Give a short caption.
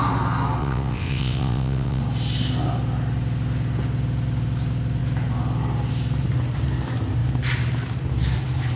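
A steady low rumble or hum, with faint voices of people talking in the background.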